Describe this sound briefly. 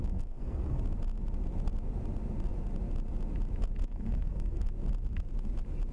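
Car driving along a road, heard from inside the cabin.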